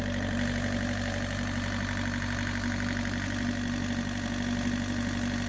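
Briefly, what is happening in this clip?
A Takeuchi mini excavator's diesel engine runs steadily at idle, heard up close through the open engine cover.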